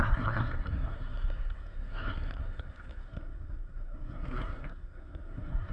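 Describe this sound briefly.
Seawater washing over and around a GoPro camera at the surf line, heard through the camera's housing: muffled sloshing and gurgling with many small crackles.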